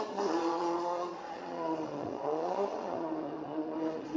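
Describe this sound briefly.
Renault 5 Turbo rally car's engine revving hard under full acceleration as it passes and pulls away, its pitch climbing and breaking at each upshift.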